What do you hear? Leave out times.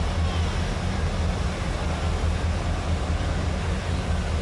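Diesel locomotive hauling a train away, its engine drone and running noise steady and slowly fading as it recedes. A few short high chirps sound over it.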